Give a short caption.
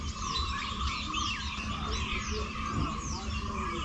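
Many wild birds chirping together in a continuous chorus of short, quick, falling notes. A steady high drone runs underneath.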